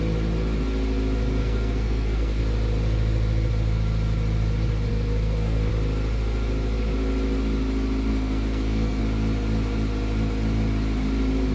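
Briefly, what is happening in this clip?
Kawasaki Z1000's inline-four engine idling steadily through a Hurricane Evolution aftermarket exhaust, very loud, warming up after the first start of the day with no revving.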